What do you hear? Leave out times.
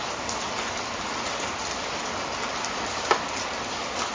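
Steady rain falling on a surface, heard as an even hiss full of small drop clicks, with a few sharper single drops.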